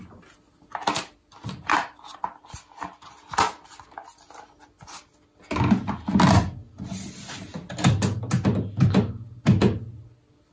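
Plastic clicks and knocks from a washing machine's detergent drawer and its removable insert being handled and pushed back in: a few separate sharp clicks at first, then longer bouts of rattling and knocking past the middle.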